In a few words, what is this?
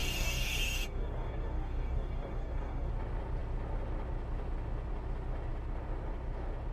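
truck horn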